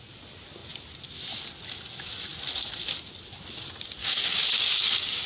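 Leaves and undergrowth rustling and crackling as a hand pushes into the brush. It starts faintly about half a second in, grows in uneven bursts, and is loudest near the end.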